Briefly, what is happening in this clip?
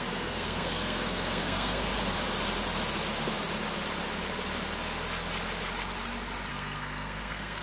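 A vehicle's engine running as it drives through floodwater across the road, with rushing, splashing water.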